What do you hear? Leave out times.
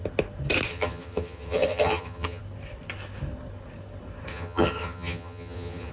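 Scattered clicks and knocks of objects being handled.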